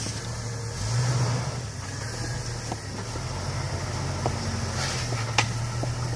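Jeep engine running at low revs as the rig crawls slowly over rocks, the note swelling briefly about half a second in. A couple of sharp knocks come near the end.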